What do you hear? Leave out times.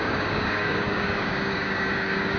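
HobbyZone Champ RC plane's small electric motor and propeller whining steadily, heard from the onboard camera with wind rush, the pitch slowly sinking.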